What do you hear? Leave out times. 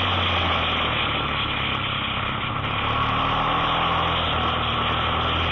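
Motorcycle engine running at speed, heard from on board the bike.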